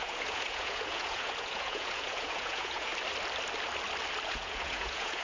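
A stream's water running steadily, an even rushing sound with no breaks.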